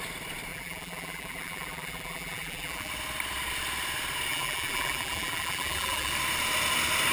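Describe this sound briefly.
BaltMotors Motard 200 single-cylinder motorcycle engine and riding noise.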